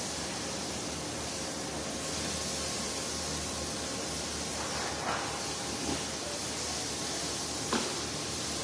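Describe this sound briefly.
Steady rushing background noise in a durian packing warehouse, with a few light knocks as durians and cardboard boxes are handled.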